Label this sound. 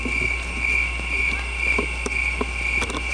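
cricket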